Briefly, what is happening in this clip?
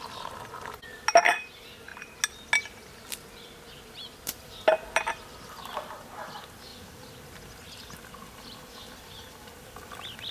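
Porcelain teapot and cut-glass tea glasses clinking on saucers as tea is poured, a few sharp chinks standing out.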